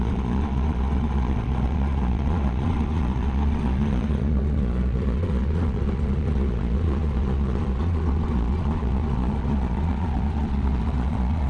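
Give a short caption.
Rock-racing buggy's engine idling steadily, heard close up from a camera mounted on the car.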